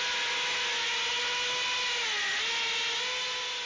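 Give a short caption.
FPV quadcopter's brushless motors and propellers whining steadily in flight.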